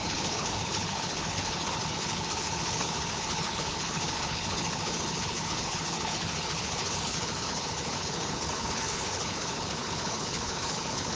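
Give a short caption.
City bus diesel engine idling steadily close by, with a constant whine over the engine noise.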